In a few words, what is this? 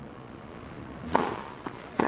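tennis racquet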